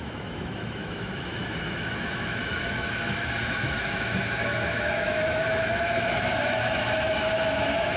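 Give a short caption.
JR East E233 series electric train pulling out and gathering speed, its inverter and traction motors giving a whine in several steady tones that rises slowly in pitch and grows louder, over the rumble of wheels on rail.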